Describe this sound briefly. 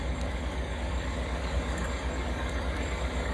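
Semi-truck's diesel engine idling, a steady low throb.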